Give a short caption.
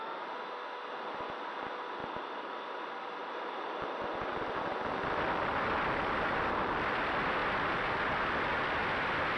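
Freewing F-86 Sabre electric-ducted-fan RC jet in flight, heard through a camera mounted on the airframe: a loud rush of air and fan noise.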